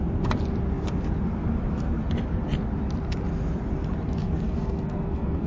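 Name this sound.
fishing tackle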